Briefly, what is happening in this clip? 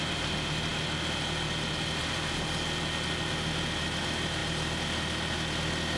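A small vehicle's engine running as it drives along a wet road in rain, heard from inside the cab.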